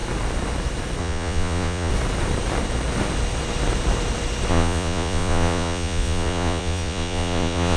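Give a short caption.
Twin 70 mm electric ducted fans of an RC F-22 model jet running steadily in flight, a thin steady whine under heavy wind rush, as picked up by a camera riding on the airframe.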